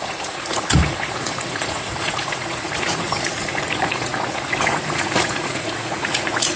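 Banana turon (plantain spring rolls) frying in hot oil in a pan: steady sizzling with scattered crackles and pops, and a single knock about half a second in.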